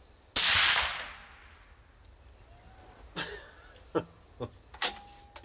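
A single shot from a suppressed .22-250 Remington bolt-action rifle, a little under half a second in, with its report dying away over about a second. A few seconds later come a handful of sharp clicks and clacks as the rifle's bolt is handled.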